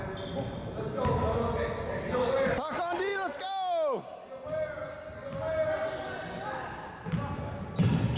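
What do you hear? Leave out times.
Basketball game sounds echoing in a gym: a ball bouncing on the hardwood court and indistinct shouts from players and spectators.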